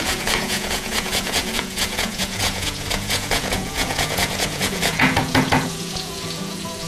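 Half an apple being grated on a stainless steel box grater: a run of quick rasping strokes that stops about five and a half seconds in, with one louder scrape just before.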